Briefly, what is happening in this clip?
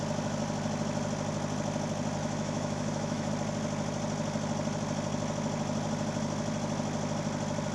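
Diesel engine of a yellow earthmoving machine running steadily at close range, a loud, even drone.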